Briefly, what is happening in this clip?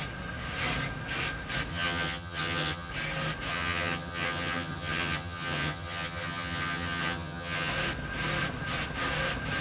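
Small metal curling-iron parts pressed against a spinning polishing wheel on a bench motor: a steady motor hum under a rasping rub that breaks off and returns many times as the pieces are pressed, lifted and turned.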